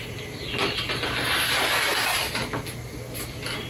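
A page of a hardcover picture book being turned: a light tap, then a soft papery swish lasting about a second.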